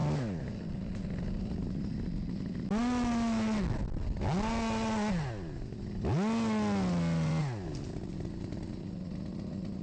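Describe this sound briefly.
Chainsaw revved over and over in short bursts, its pitch sweeping up and dropping back toward idle between each, with two longer, steadier runs at a lower pitch, as limbs of an alder are cut.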